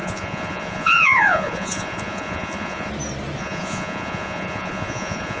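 A Chihuahua whining: a short cry at the start, then a louder drawn-out whine that slides down in pitch about a second in.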